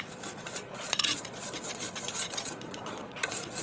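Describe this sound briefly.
A stiff plastic-bristle hand brush scrubbing and flicking dust off an air pump's plastic housing and filter pad, in quick, irregular scratchy strokes with light clattering knocks.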